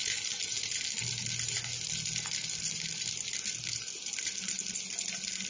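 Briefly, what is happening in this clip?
Batter-coated pumpkin flowers shallow-frying in hot oil in a nonstick pan.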